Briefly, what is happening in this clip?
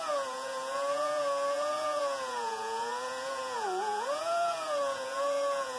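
A high-speed handheld power tool's motor running loud and steady.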